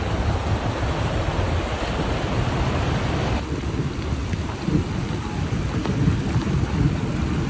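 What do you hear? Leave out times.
Heavy rain and running floodwater make a dense, steady rushing noise.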